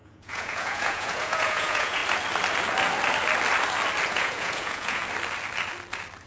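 Crowd applause that starts suddenly about half a second in, runs for about five seconds and fades out near the end.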